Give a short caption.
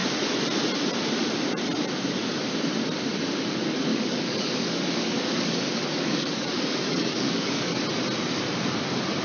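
Loaded two-deck car-carrier freight wagons rolling past at speed, a loud, steady rush of wheels on rail.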